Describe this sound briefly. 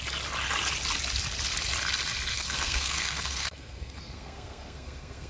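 Water pouring in a stream onto charred, fire-roasted eggplants in a large metal tray, splashing over the skins to cool them for peeling.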